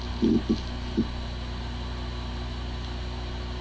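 Hard disk drive powered up and spinning with a steady hum, with a few brief low knocks in the first second and a bit. It sounds like a healthy drive, yet its firmware is corrupted and a computer cannot detect it.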